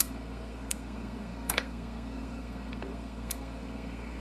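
Sharp clicks as a Xiegu G90 HF transceiver is switched on: one loud click just after the start, then a single click, a quick double click and one more near the middle, over a steady low hum.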